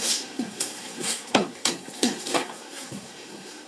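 A wet Jack Russell terrier rubbing her head and body along a cloth towel to dry herself after a bath: about ten short, irregular scuffs and snuffles of fur and nose against the cloth.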